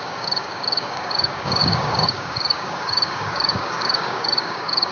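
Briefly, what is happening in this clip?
Cricket chirping steadily.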